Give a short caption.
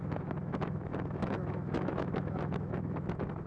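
Touring motorcycle's engine running steadily at freeway speed, with wind buffeting the microphone in a rapid series of sharp crackles and pops.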